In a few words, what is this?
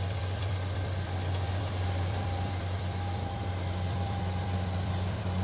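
combine harvester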